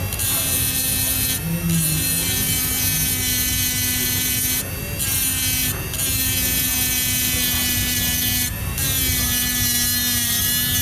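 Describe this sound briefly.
Small handheld electric grinder's motor whining while its bit grinds the metal back of an iPhone 7 home button. The pitch sags and recovers repeatedly as the bit is pressed on and eased off.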